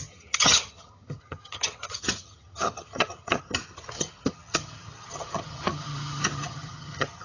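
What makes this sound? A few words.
sewing machine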